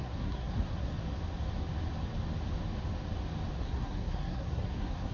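Steady low background hum, like a room's air conditioning, with a few faint light clicks.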